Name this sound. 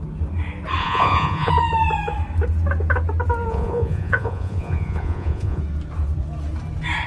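chicken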